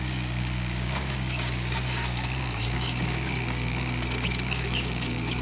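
Komatsu PC58 mini excavator's diesel engine running steadily under hydraulic load as the boom lifts and the upper body swings. The engine note shifts about two and a half seconds in, with scattered clicks over it.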